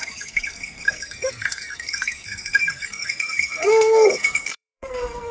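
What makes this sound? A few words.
hunting dog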